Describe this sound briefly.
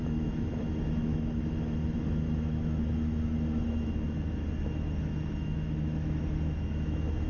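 A self-launching glider's motor starting and spooling up for the takeoff run.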